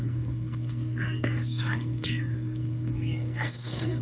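A faint whispered voice with breathy hisses, the strongest near the end, and a couple of small clicks over a low steady hum.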